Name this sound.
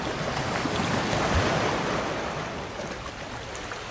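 ocean waves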